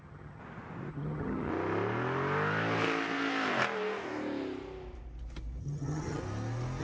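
The 6.4-litre Hemi V8 of a Jeep Wrangler Rubicon 392 accelerating hard in a drive-by: the engine note climbs, then falls away as it passes. After a cut, it is heard from inside the cabin accelerating again with the note rising.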